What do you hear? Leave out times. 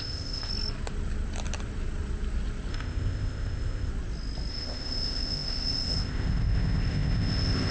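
Insects trilling: a thin, high, steady trill that breaks off and starts again several times, over a low rumble and a few faint clicks.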